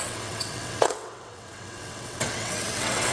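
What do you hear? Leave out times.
Vertical milling machine running, its AB Tools Shear Hog cutter milling a block to square it up.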